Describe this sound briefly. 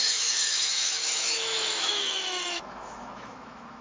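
Erbauer track saw cutting through a sheet of thin plywood.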